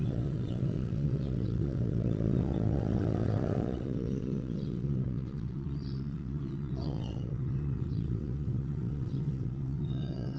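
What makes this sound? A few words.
rumble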